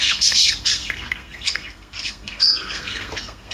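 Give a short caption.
Budgies chirping and chattering in their cage.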